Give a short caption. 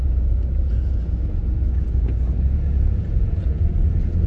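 Low, steady rumble of a vehicle's engine and tyres on a rough dirt road, heard from inside the cabin while climbing slowly up a steep grade.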